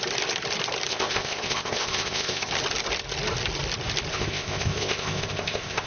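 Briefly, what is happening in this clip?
Hail and heavy rain pelting a car's windshield and roof, heard from inside the cabin as a dense, unbroken clatter of countless small hits.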